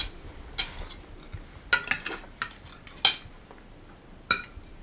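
Forks and spoons clinking and scraping against plates while people eat, in scattered sharp clicks, the loudest about three seconds in.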